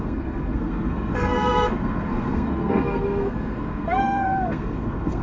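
A car horn gives one short toot about one and a half seconds in. About four seconds in, a domestic cat gives a single meow that rises and falls, over a steady hum of street traffic.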